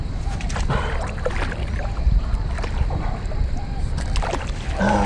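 Water splashing and sloshing at the bank as a hooked pacu is drawn in to the edge, with short knocks from handling the rod and line.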